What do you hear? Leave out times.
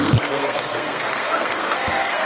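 Basketball in a gym: unclear voices and crowd noise, with a ball bouncing on a hardwood court.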